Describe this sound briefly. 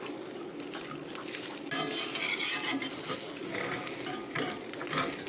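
Beaten eggs sizzling in a cast-iron skillet while a slotted spatula scrapes and pushes them around the pan.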